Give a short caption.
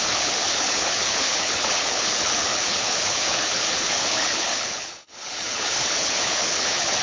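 Steady rushing of water from a rocky rainforest stream and waterfall.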